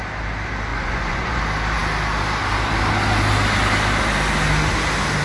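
Vehicle rumble with a steady low hum, swelling about halfway through and easing toward the end.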